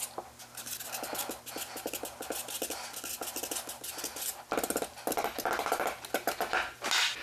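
Felt-tip marker scratching across notepad paper in quick strokes as letters are written, busier and louder from about four and a half seconds in.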